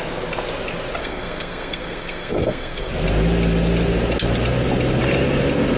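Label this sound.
car engine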